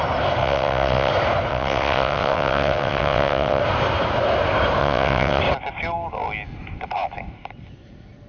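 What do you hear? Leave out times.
Airbus A319 jet engines spooling up to take-off thrust on the take-off roll.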